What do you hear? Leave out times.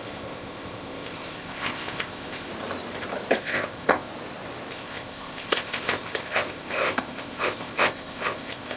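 Scattered clicks, taps and rustling of hand work on an air-conditioner outdoor unit.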